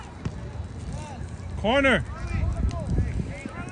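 Shouting voices of youth soccer players and sideline spectators: several short calls, with one loud shout about halfway through.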